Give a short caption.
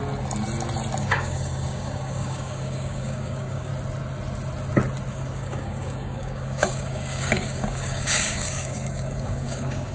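A wooden spoon stirring a thick duck and potato stew in a stainless steel pot, with scraping and a few sharp knocks against the pot, over a steady low hum.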